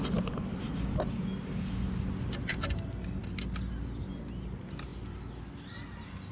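A few sharp clicks and light knocks from a hand-squeezed brake caliper piston spreader being worked against the pads to push the caliper piston back, the loudest knock about a second in.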